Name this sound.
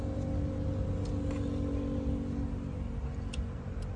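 cutlery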